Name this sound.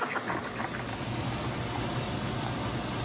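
spoon stirring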